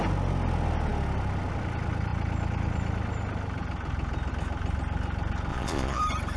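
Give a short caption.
1981 compact tractor's engine running steadily while pulling a two-bottom plow through the soil.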